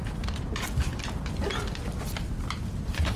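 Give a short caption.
A dog and a person moving about on bare wooden floorboards.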